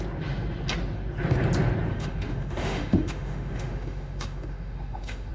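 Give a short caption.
Close mouth sounds of eating: many small wet clicks of chewing and lip-smacking on a bread sandwich.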